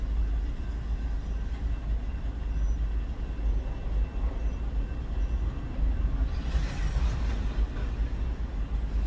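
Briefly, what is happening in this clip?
Freight train of tank cars rolling past, a steady deep rumble heard through a car's windows.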